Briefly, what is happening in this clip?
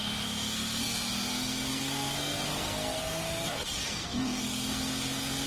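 Toyota Aristo 3.0V's twin-turbo 2JZ-GTE straight-six pulling under hard acceleration, its note climbing slowly in each gear.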